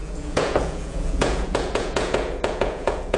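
Chalk writing on a chalkboard: a quick, irregular run of sharp taps and short scratches as each letter stroke is made.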